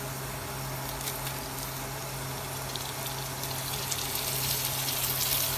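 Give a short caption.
Onions and spice masala frying in hot oil in a pan, a steady sizzle, over a steady low hum, with a few faint light taps as chopped tomatoes are dropped in by hand.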